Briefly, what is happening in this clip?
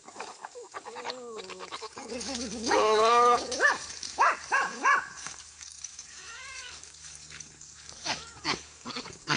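A fainting goat buck in rut making courting calls.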